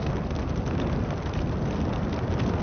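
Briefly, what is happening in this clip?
Deep, steady roar of a violent F5 tornado's winds, loud and unbroken throughout.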